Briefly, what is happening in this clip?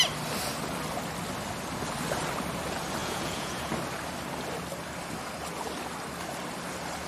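Small waves washing on a sandy beach as a steady soft wash.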